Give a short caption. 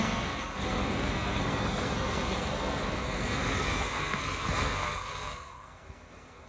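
Container delivery lorry's engine running while its crane lifts a 20ft shipping container.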